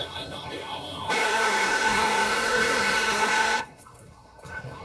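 A vehicle horn sounds one long, loud, steady blast of about two and a half seconds, starting just over a second in. Wavering tones can be heard before and after it.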